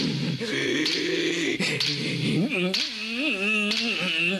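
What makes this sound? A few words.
hum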